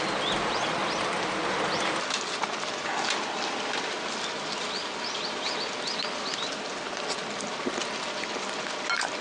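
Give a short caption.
Steady hiss of light rain.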